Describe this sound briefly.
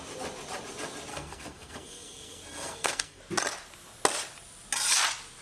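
Hand rasp scraping along the edge of a lightweight aerated concrete block in repeated back-and-forth strokes.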